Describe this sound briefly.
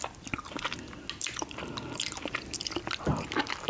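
Close-miked eating sounds: wet chewing and biting of sauce-drenched king crab seafood boil and pineapple, many short clicks and crunches in quick, uneven succession.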